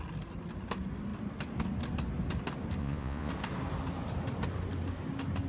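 Steady low hum of the LNG Autocar ACX McNeilus front-loader garbage truck idling some way off, with sharp, irregular clicks and taps close to the microphone.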